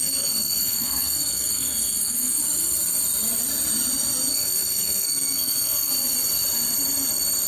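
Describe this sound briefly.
KTX-Sancheon high-speed train rolling slowly past alongside the platform: a steady rumble of wheels on rail with uneven swells, under a continuous high-pitched whine.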